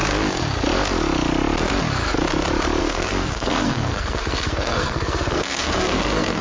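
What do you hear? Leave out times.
Yamaha YZ250F four-stroke single-cylinder dirt bike engine running under load on a trail ride. Its note holds fairly steady.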